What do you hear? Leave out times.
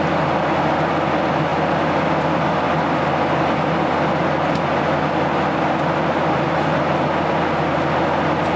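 Jet airliner cabin noise in flight: a steady, even rush of engine and airflow noise.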